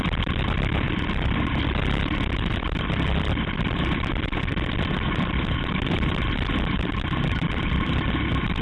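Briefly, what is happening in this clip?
Caged oval racing kart's small engine heard onboard, running loud and steady at speed around the track.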